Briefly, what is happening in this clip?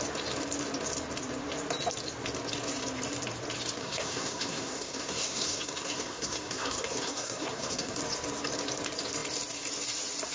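Chicken nuggets shallow-frying in oil in a nonstick pan: a steady sizzle full of small crackles and pops, with light scrapes and clicks as a metal spatula turns them.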